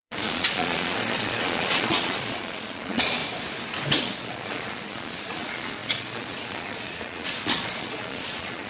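Antique flywheel stationary engines running, a steady mechanical clatter broken by sharp irregular bangs, about one a second.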